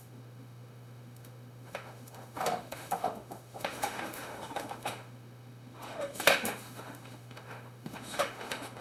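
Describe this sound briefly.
Plastic Molex and SATA connectors on a computer power supply's cable bundle clicking and clattering against each other and the wooden table as the cables are handled and sorted, in irregular bursts. A steady low hum runs underneath.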